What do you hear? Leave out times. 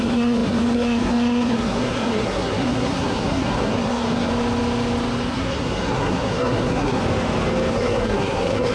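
Volvo EC300E excavator's diesel engine running steadily at working speed, its pitch and load shifting as the boom swings and the bucket digs.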